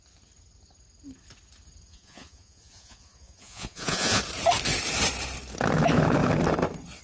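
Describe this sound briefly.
Leaves and branches of a fruit tree rustling as fruit is picked by hand.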